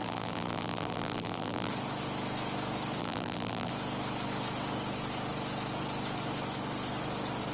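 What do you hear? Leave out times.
Twin-shaft appliance shredder running: a steady mechanical hum of its drive over a hiss of grinding scrap.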